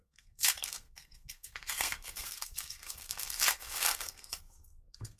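Plastic trading-card packaging being torn open and crinkled. It comes in a few long bouts of crackling, then one short crinkle near the end.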